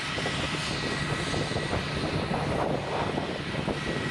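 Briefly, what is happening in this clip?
Jet aircraft noise across an airport apron: a steady high whine over a low hum, with rough irregular fluttering noise on top.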